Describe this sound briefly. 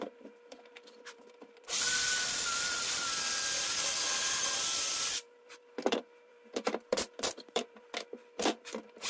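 Cordless compact circular saw (Bosch Professional) cutting grooves across a pine board.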